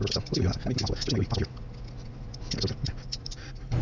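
Brian Brown Knives Raptor 2 frame-lock folding knife being flicked open and shut by hand: scattered sharp clicks as the blade snaps out of the detent and locks up, with handling rubs. The clicks come thickest in the first second and a half, with a few more about three seconds in.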